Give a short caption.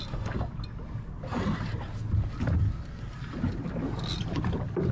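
Steady low rumble of a boat at sea.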